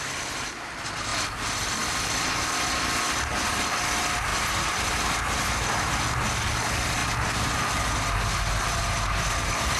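Motorcycle riding along a road: steady engine and wind noise that slowly grows louder.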